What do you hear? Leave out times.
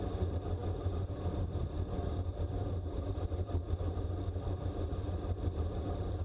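Wind rushing over the microphone of a camera on a moving bicycle, a steady low rumble with a hiss above it.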